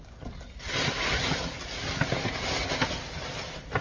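Tissue paper rustling as it is handled, with a few light taps.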